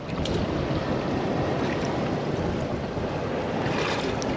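Steady rush of sea surf at the shore, mixed with wind on the microphone, with a couple of faint clicks.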